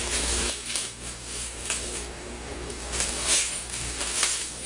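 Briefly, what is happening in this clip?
Plastic bubble-wrap packaging crinkling and crackling in short, irregular bursts as it is snipped with scissors and pulled apart by hand.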